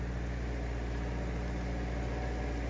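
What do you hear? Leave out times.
Diesel engine of a 914 Turbo tractor running steadily while pulling a subsoiler through the ground.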